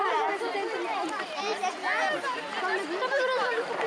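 A walking group of schoolchildren talking over one another: steady overlapping chatter of many voices with no single clear speaker.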